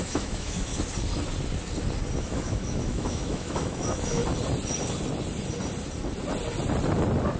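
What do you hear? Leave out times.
Heritage passenger train carriages running along the line, heard from an open carriage window: a steady rumble of wheels on rail with repeated clicks over rail joints, and wind noise.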